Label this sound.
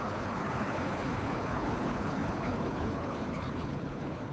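road traffic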